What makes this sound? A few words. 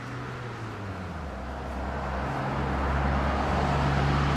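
engine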